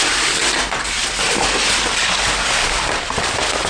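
Protective paper wrap being peeled off an iMac's screen, crinkling and rustling with many small sharp crackles.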